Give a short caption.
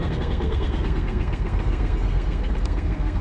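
Fishing boat's engine running steadily, a continuous low rumble with a slightly wavering hum.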